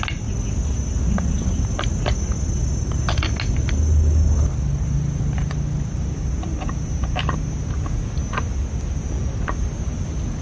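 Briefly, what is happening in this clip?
Insects trilling steadily in a high, constant band, with scattered sharp clicks and knocks as field snails and a stirring stick strike a small clay pot.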